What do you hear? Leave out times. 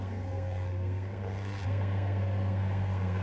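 NOBAS UB 1233 hydraulic crawler excavator working: its diesel engine drones at a steady pitch, growing louder and softer as the machine digs and swings, with a few brief metallic knocks from the bucket and boom.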